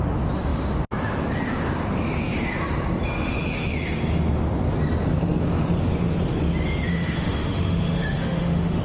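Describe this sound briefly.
Continuous loud rumbling noise with faint high squeaks now and then.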